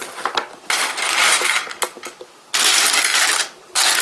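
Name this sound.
plastic bricks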